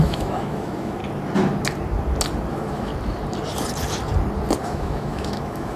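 A person biting into and chewing a pan-toasted sandwich, with faint, irregular crunches about every second.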